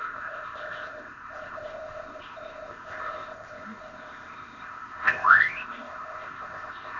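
Morse code (CW) signal on the 10-metre amateur band received over a shortwave radio: a single steady tone keyed in dots and dashes over constant band hiss. About five seconds in, a brief loud whistle sweeps upward in pitch.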